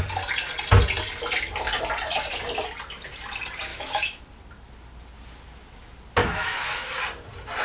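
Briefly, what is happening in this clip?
Dextrose priming solution being poured and stirred into a plastic bucket of beer. Several stretches of swishing, splashing liquid are separated by short pauses.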